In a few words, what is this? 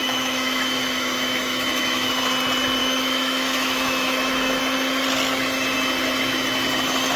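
hand mixer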